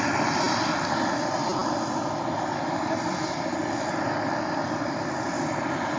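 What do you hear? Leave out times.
Radio-controlled L-39 Albatros model jet's engine running steadily as the model rolls along the runway: a rushing hiss with a thin high whine on top.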